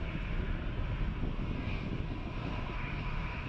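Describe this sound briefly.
GE90 turbofan engines of a Boeing 777-300ER airliner taxiing.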